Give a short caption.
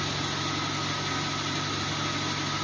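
Band sawmill running steadily without cutting, a steady machine hum under a high hiss.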